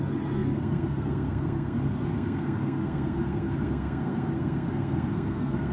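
Steady cabin noise of a jet airliner in flight: engine and air rush with a low hum. A short, high-pitched pulsing tone sounds at the very start.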